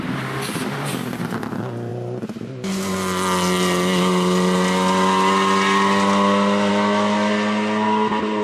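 Rally car engines at full power on a gravel stage: a car revving through a bend, then, after a sudden cut about two and a half seconds in, a second rally car's engine holding a loud, steady high-revving note that falls away near the end.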